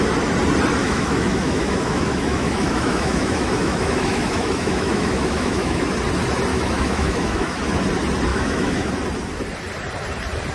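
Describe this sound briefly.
Typhoon wind and heavy surf.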